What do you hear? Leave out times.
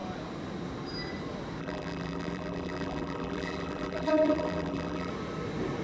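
A train approaches and runs past close along the platform.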